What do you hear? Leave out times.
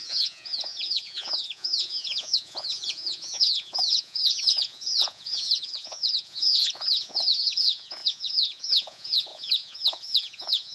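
Many baby chicks peeping non-stop in rapid high chirps.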